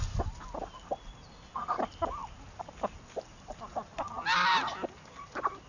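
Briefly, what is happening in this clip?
Domestic geese honking again and again, short calls from several birds overlapping irregularly.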